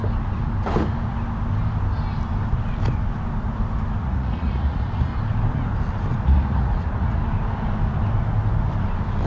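Steady low wind rumble on the microphone outdoors, with faint clicks and rustles of a small cardboard product box being handled and opened, and one dull thump about two-thirds of the way through.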